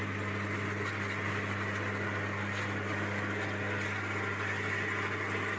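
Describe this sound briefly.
High-voltage power arc burning continuously at a transmission-line fault: a loud, steady low buzz over a rough hiss.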